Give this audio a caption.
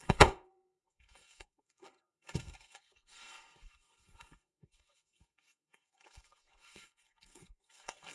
Sound effects > Objects / House appliances
Picking up and dropping an office binder full of papers multiple times.